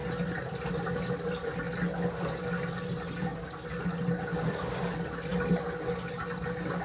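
Water running steadily into a utility tub full of soapy water, with a steady low hum underneath.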